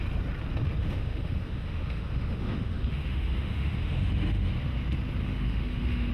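The Nissan X-Trail's 1.6 dCi diesel running at low revs as the SUV drives slowly over uneven grassy ground, with wind noise on the microphone.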